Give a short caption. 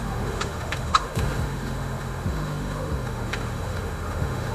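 Low engine hum inside a car rolling slowly.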